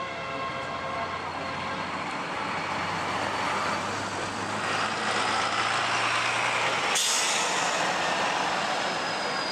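Leyland National single-deck bus driving past and pulling away, its engine note growing louder. About two-thirds in comes a sudden sharp hiss of air as the low engine note drops, then the engine and a high whine that slowly falls in pitch as the bus moves off.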